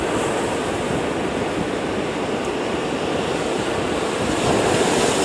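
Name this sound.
ocean waves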